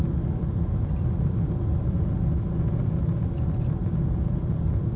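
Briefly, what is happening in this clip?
Steady low rumble of a Boeing 777-300ER's passenger cabin: engine and airflow noise heard from a window seat.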